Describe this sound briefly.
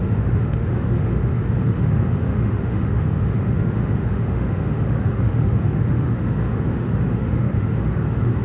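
Cargo ship underway: a steady low engine drone with an even hiss of wind and water over it.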